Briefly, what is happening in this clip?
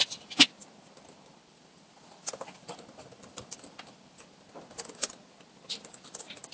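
Typing on a laptop keyboard: quiet key clicks in irregular runs and pauses.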